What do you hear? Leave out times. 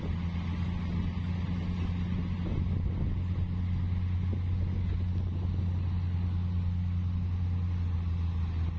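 Heavy diesel engine running steadily with a low drone.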